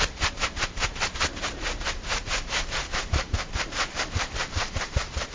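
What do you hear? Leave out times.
Two wide bristle paint brushes swept over the bare skin of a neck close to a microphone: soft bristle-on-skin rubbing in quick, even, repeated strokes.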